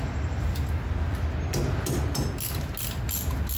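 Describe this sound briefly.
Socket ratchet clicking in long runs as the front brake caliper's mounting bolts are wound out, with a few heavier metallic knocks.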